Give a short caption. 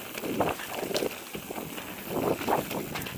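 Mountain bike rolling fast down a stony singletrack: tyres crunching over gravel and rocks, with the bike rattling and clattering over the bumps.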